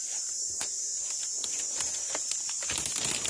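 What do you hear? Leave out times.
A steady, high-pitched insect chorus of crickets or cicadas.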